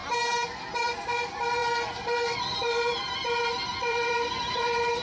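A horn tooting over and over in short blasts of one steady pitch, irregular, roughly one to two a second.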